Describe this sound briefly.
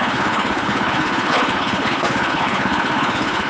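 Portable bandsaw sawmill's small gas engine running steadily, not under cutting load.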